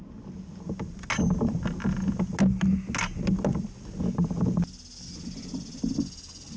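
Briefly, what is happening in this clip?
Kayak on the water: a run of irregular knocks and bumps against the hull as it is paddled and handled.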